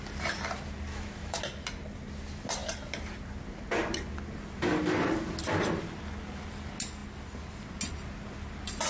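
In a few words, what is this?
cooking utensils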